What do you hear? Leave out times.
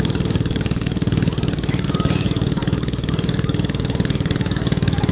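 A motor engine running steadily at a low idle, with a fast, even pulse.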